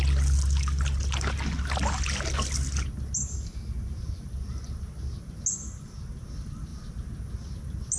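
Canoe gliding on calm water with paddle splashes and a low rumble for the first few seconds. After that a bird gives a short, high, falling call three times, about every two and a half seconds.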